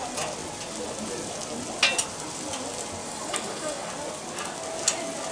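Seafood pancake batter sizzling steadily on a flat iron griddle inside square metal frames, with a few sharp metal clicks as the frames are handled with pliers.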